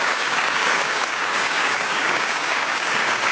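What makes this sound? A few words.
audience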